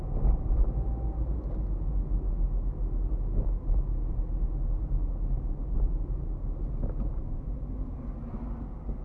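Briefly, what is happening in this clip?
Car engine and road noise heard from inside the cabin.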